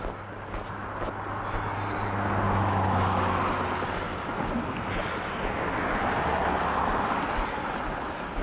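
Two cars pass on a snow-covered road, one after the other. Each one's tyre and engine noise swells up and fades away, the first about two and a half seconds in and the second about six and a half seconds in.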